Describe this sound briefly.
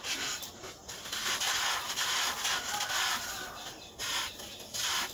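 Dry sand scooped, squeezed and crumbled by hand, the grains crunching and trickling through the fingers in repeated gritty bursts, with brief pauses between handfuls.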